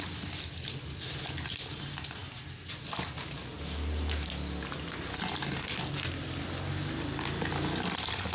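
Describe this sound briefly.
Hands squeezing and crumbling wet sand-and-cement clumps in a shallow tray of water.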